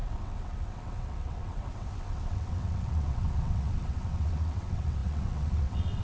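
Steady low rumble of machine-like background noise, with a few faint high tones briefly near the end.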